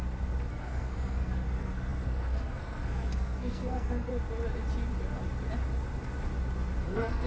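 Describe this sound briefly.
Cabin noise of a Bombardier CRJ1000 taxiing: a steady low rumble and hum from its engines at taxi power, heard from inside the cabin.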